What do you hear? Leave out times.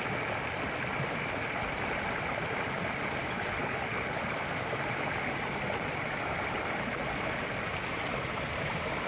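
Small forest river rushing steadily over a waterfall cascade: an even, unbroken rush of water.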